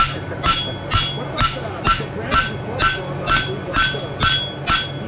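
Farrier's hammer striking a steel bar shoe on the anvil in an even rhythm of about two blows a second, each blow leaving a short metallic ring, as the shoe's toe is flattened out.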